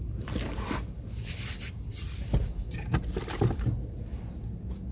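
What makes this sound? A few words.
paper rustling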